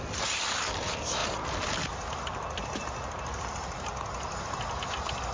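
An e-bike being pushed and dragged along a muddy dirt path, with footsteps: a steady low rumble, a brief louder rush about half a second in, and a few light clicks.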